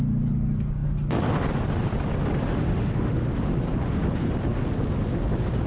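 Steady engine drone inside a car's cabin. About a second in it cuts abruptly to loud wind buffeting on the microphone of a camera held outside a car moving at highway speed.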